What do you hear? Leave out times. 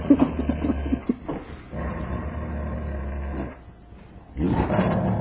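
Dogs growling while tugging at a plush toy in their mouths.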